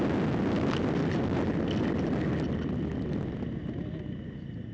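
Heavy wind rumble on the microphone with road noise from a moving vehicle, easing off over the last second or two.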